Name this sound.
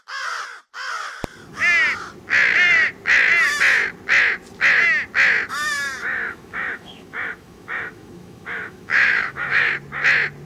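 crow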